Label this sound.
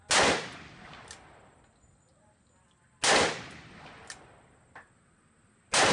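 revolver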